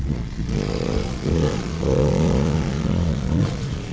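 Kawasaki KX250 dirt bike engine revving under load on a hill climb, its pitch rising and falling with the throttle. A sharp knock near the start.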